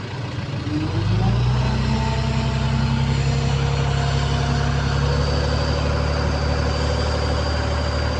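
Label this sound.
bulldozer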